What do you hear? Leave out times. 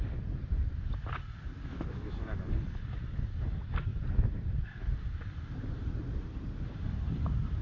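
Wind buffeting the microphone in a strong, uneven low rumble, with scattered short sharp clicks and knocks over it.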